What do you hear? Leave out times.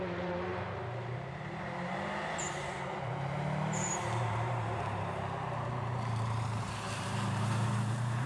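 Subaru Impreza rally car's turbocharged flat-four driven hard past, its engine note climbing and dropping several times through gear changes and lifts. A few short high chirps cut through the engine.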